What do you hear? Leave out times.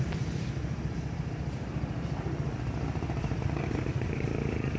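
Honda SH 2020 scooter's single-cylinder engine idling steadily through an aftermarket 4Road exhaust with a stainless-steel header.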